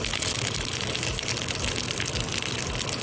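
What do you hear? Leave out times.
Chicken siomai pan-frying in hot oil: a steady sizzle with scattered crackles.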